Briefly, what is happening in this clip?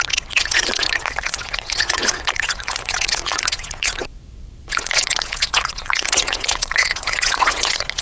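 A person chewing noisily up close: dense crackling, crunching mouth sounds.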